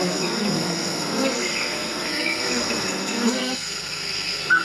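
Swarm of honeybees buzzing densely over broken honeycomb, over a steady high-pitched insect drone. The bee buzzing cuts off suddenly about four seconds in, and a bird's short whistled calls come in near the end.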